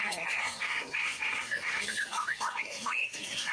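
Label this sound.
bird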